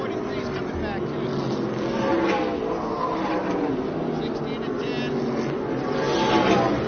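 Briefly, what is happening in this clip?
A pack of NASCAR K&N Pro Series West V8 stock cars racing past, their engines rising and falling in pitch as they accelerate and brake through the turns.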